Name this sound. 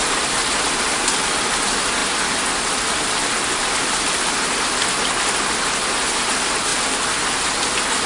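rain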